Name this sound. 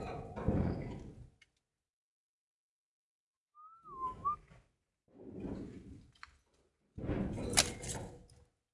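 bird handling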